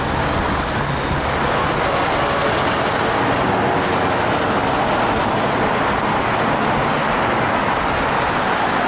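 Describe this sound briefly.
Street traffic: a low steady hum.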